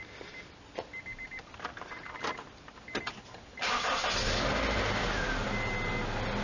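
Short runs of high beeping and small clicks, then the 2000 Honda CR-V's 2.0-litre four-cylinder engine starts about four seconds in, flares briefly and settles into a steady idle. It is the first good start after a head gasket and timing belt job, running smoothly.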